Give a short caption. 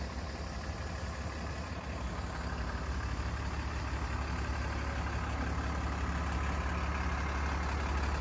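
Cummins 6.7 L turbo diesel in a Ford F750 truck idling steadily, a constant low hum.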